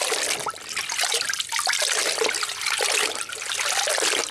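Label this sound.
water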